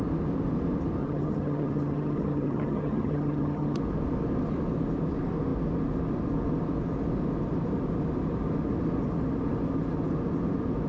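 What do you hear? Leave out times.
Jet airliner cabin noise in flight: a steady low roar of the engines and the air rushing past the fuselage, unchanging in level.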